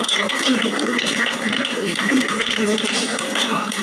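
A spoon stirring a thick sauce dip in a glass bowl, clicking and scraping against the glass in rapid, irregular ticks.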